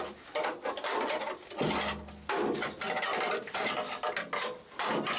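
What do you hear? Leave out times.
Angle grinder cutting into a rusted steel car floor pan, its whine dipping and rising as the disc bites.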